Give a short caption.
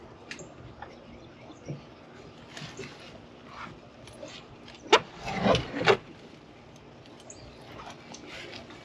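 Keys jangling and scattered knocks, rattles and scrapes as a shed door is opened and shut and a mountain bike is handled.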